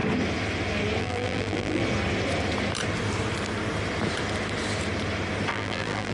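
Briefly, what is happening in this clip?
Steady background noise broken by a few short knocks and clicks.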